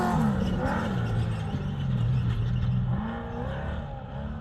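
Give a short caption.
Trophy truck race engines revving hard, the pitch sweeping up and falling back again and again.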